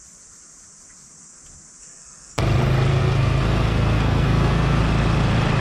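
A faint, steady high-pitched insect drone, then about two and a half seconds in an engine cuts in abruptly and loud, running at a steady speed with a low hum under a rushing noise.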